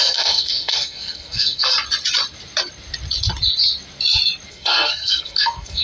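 Hands kneading and pressing soft dough in a stainless steel bowl, making irregular light clicks and taps, with small clinks against the metal bowl.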